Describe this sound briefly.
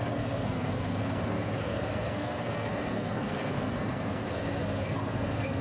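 John Deere 330C LC excavator's diesel engine and hydraulics running steadily under load while its bucket tears down a building's steel roof framing, with metal clanking and scraping and debris clattering down.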